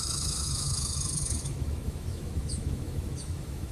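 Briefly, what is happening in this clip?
Outdoor ambience of a steady low rumble.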